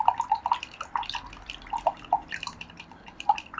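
Water being stirred in a plastic cup with a plastic pipette: small, irregular plinks and drips of liquid with light clicks.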